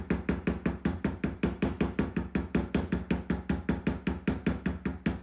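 Poly maul striking a metal leather stamp into leather, a steady run of sharp knocks at about four strikes a second.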